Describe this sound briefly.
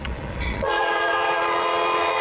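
Norfolk Southern freight train led by GE C44-9W (Dash 9) diesel locomotives, approaching at speed.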